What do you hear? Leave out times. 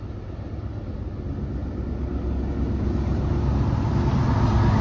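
Amtrak GE P42DC diesel locomotive approaching and passing, its low rumble building steadily.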